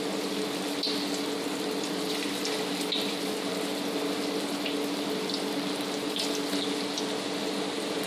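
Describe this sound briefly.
Vegetable Manchurian balls deep-frying in hot oil in an iron wok: a steady sizzle with scattered sharp pops and crackles, over a steady low hum.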